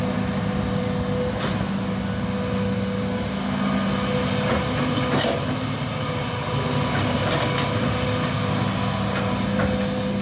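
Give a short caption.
Hitachi 210 hydraulic excavator's diesel engine running steadily under working load, with a steady whine over it. Sharp clanks come now and then as the bucket and boom move soil.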